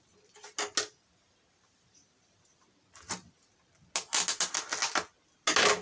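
Plastic cling film being pulled off its roll and stretched over a dish: a few faint clicks, then bursts of quick crackling clicks in the last two seconds.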